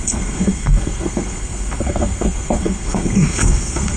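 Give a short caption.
Steel open-end wrench clinking and knocking against the oil-pan drain plug as it is fitted on.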